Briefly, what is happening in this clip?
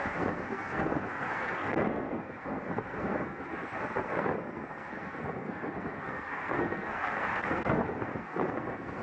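Wind rushing over a helmet camera's microphone while riding at speed in a bunched road-race field: a steady rush with a few brief louder gusts.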